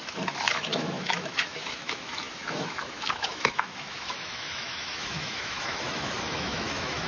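Giant pandas chewing carrots: irregular sharp crunches and wet munching for about four and a half seconds, then a sudden switch to a steady hiss.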